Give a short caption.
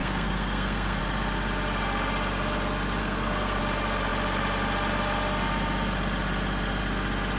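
Kubota compact tractor's diesel engine running steadily close by.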